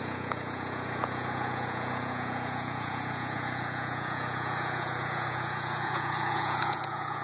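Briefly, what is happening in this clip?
Dodge Neon SRT-4's turbocharged 2.4-litre four-cylinder idling steadily, with a few light clicks scattered through.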